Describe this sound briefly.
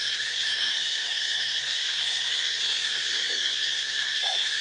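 A chorus of insects in a steady, unbroken high-pitched drone.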